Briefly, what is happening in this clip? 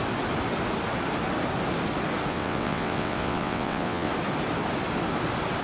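Whitewater rapid in a steep boulder-choked creek, rushing steadily as the water pours down a rock chute.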